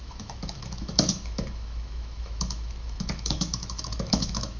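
Typing on a computer keyboard: irregular keystrokes, with a quicker run of keys in the second half.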